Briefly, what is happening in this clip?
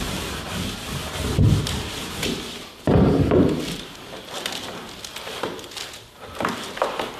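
Hands rubbing and pressing an adhesive-backed carpet tile down onto a painted wooden stair, a dull scuffing rub.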